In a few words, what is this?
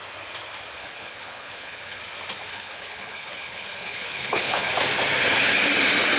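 freight train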